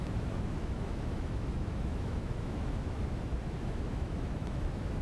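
Steady low rushing noise, loudest in the bass, with no distinct events.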